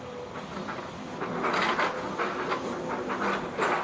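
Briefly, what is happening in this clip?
Diesel engine of a Volvo wheeled excavator running steadily.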